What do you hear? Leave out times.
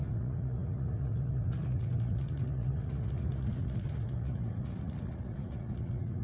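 A bus engine and drivetrain running while the bus is moving, heard from inside the cabin. A steady low drone shifts in pitch a few times, and short rattles and clicks are scattered through it.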